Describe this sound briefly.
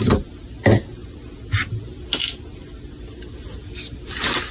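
Paper being rubbed and handled while its edges are inked with a foam ink blending tool.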